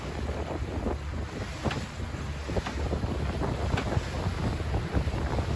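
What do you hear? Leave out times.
Outboard motor running with the boat underway through choppy sea, a steady low drone under heavy wind buffeting on the microphone, with irregular slaps and splashes of the hull and spray.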